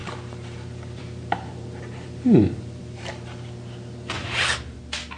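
Plywood press dies and a thin sheet-metal blank being handled and pulled apart at a hydraulic shop press: a single light click, then a short scraping rub of wood about four seconds in, followed by a few small clicks near the end.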